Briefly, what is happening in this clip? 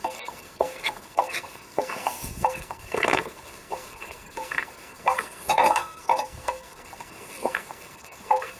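Tight retainer screw in an OMC Cobra lower-unit housing being turned out with a screwdriver.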